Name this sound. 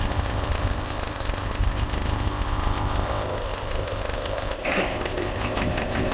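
diesel engine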